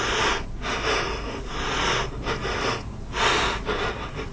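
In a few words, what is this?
breathing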